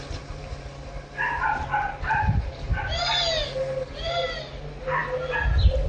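Cat meowing several times: a run of short mews, then a few longer ones that rise and fall in pitch. A low rumble comes in near the end.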